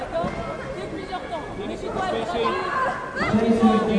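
Indistinct chatter of several overlapping voices, with one voice standing out more clearly near the end.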